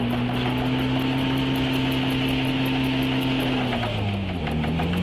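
Vehicle engine running steadily under load while being towed slowly uphill on ice, heard from inside the cab; the revs sag about four seconds in and then pick back up.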